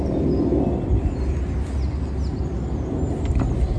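Outdoor ambience: a steady low rumble with a few faint bird chirps, and a light click near the end.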